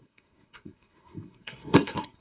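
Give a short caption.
Light taps and scrapes of a flat metal spatula against an iron tawa as a roti is pressed and turned over a gas flame.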